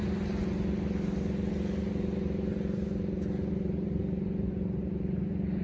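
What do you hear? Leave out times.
Ocean surf breaking and washing up a sandy beach, under a steady low engine hum.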